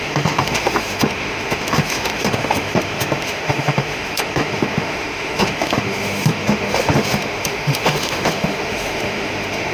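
Irregular clicks and knocks of a black metal tripod stand's legs and joints being handled and adjusted on a metal tabletop, over a faint steady hum. The loudest knock comes about six and a half seconds in.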